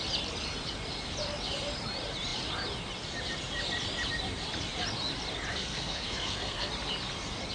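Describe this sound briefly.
Morning chorus of many songbirds singing together, a dense, unbroken twittering of high chirps.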